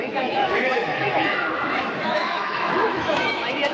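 Indistinct chatter of many overlapping voices echoing in a large sports hall, with a sharp click of a racket striking a shuttlecock near the end.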